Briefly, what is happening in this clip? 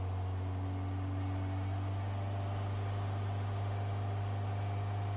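Freshly built 1600cc VW air-cooled flat-four engine running steadily on a run stand.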